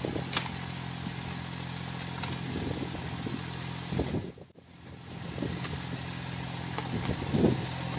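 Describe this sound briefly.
Riding rice transplanter's small engine running steadily.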